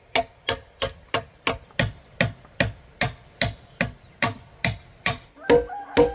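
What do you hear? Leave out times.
Hand chopping into timber with a steel blade.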